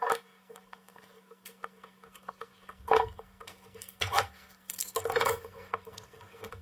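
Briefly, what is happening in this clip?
Small wooden pieces handled on a workbench, with scattered clicks and knocks.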